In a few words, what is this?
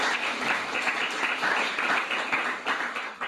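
applause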